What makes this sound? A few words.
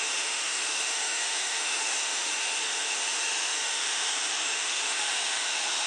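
hair dryer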